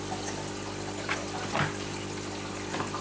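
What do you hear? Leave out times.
Steady hum of a reef aquarium's circulation pumps, with water trickling and pouring.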